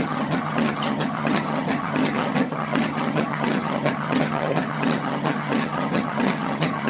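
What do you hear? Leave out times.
HP inkjet all-in-one printer printing a page: a steady motor hum under a regular run of clicks as the print-head carriage shuttles and the paper feeds out.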